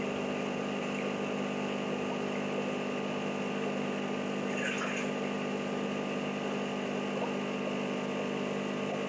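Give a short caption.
Aquarium pump humming steadily, with water trickling and a few faint drips.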